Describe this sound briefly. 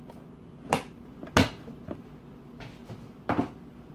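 About ten sharp, irregular clicks and taps from a metal spoon knocking against a metal can of cornstarch while a spoonful is measured out.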